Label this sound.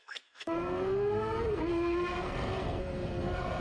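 motorcycle exhaust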